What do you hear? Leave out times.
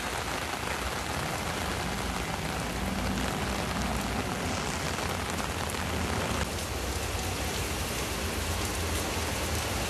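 Heavy rain pouring onto a wet road while buses and cars drive through it, a steady hiss of rain and tyres on standing water over a low traffic rumble.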